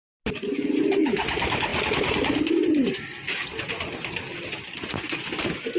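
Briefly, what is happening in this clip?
Domestic pigeons cooing: repeated low, rolling coos.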